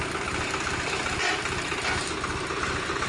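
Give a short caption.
Swaraj 735 FE tractor's three-cylinder diesel engine idling steadily.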